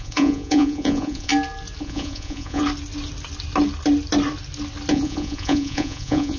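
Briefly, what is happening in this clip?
Dried red chillies, garlic cloves and coriander and cumin seeds sizzling in hot oil in a nonstick frying pan.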